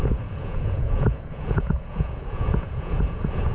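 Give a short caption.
Wind buffeting the microphone of a helmet-mounted GoPro on a galloping racehorse: a loud, steady low rush with scattered thuds and clicks, and a faint steady whine underneath.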